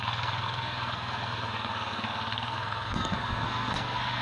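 Quad bike (ATV) engine running at a steady pace while it is ridden. Two sharp knocks come about three and four seconds in.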